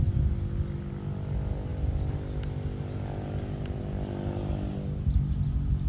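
A small engine drones steadily at one pitch, then fades away about five seconds in, over a rumble of wind on the microphone.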